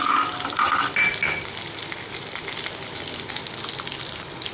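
Cashews frying in hot ghee in a metal pan, sizzling steadily, with a steel ladle scraping and knocking against the pan a few times in the first second and a half.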